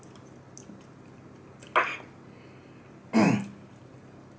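A man clears his throat twice, two short rasping bursts about a second and a half apart, right after tasting hot habanero sauce.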